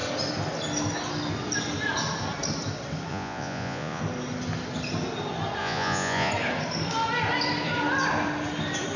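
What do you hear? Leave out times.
Echoing ambience of a futsal match in an indoor hall: players and spectators calling and shouting, with the ball being kicked and bouncing on the court floor.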